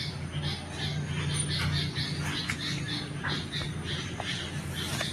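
Small birds chirping: many short, high chirps repeating a few times a second, over a low steady hum.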